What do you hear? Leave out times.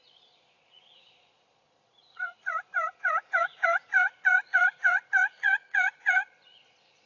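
A turkey's yelps.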